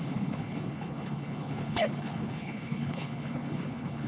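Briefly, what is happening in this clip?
Male Hermann's tortoise squeaking while mounted on a female during mating: three short calls, each sliding steeply down in pitch.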